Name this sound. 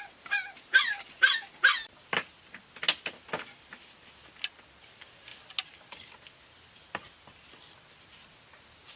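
puppy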